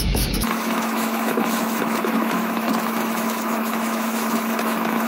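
Soft charcoal pencil scratching on paper in many quick, irregular short strokes, drawing fine beard hairs. A faint steady hum at one pitch runs underneath from about half a second in.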